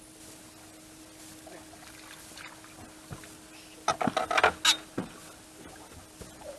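A bass boat's electric trolling motor humming steadily, switching on just after the start. A short cluster of knocks and rattles on the boat's deck comes about three and a half to four and a half seconds in.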